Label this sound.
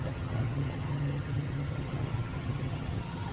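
car engine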